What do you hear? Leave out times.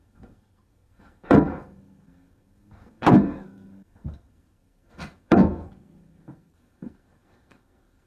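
Tie-dye Revive skateboard deck, with no wheels, slapping down on carpet as ollies and flip tricks are landed.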